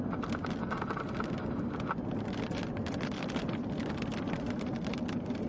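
Vehicle driving along a gravel road: a steady road and engine drone with gravel crackling and popping under the tyres throughout.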